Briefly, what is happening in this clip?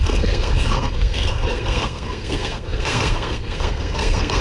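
Footsteps crunching and rustling through deep dry fallen leaves at a walking pace, over a low rumble of wind on the microphone.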